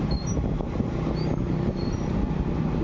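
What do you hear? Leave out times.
Steady low rumble of a vehicle in motion.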